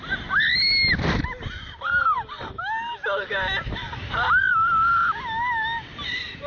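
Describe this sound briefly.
Two riders screaming and laughing on a SlingShot reverse-bungee ride as they are flung skyward and bounce, in short rising-and-falling shrieks.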